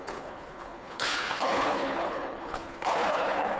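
Skateboard on a concrete floor: wheels rolling, with several sharp clacks of the board striking the ground, each ringing out in the long echo of an underground parking garage.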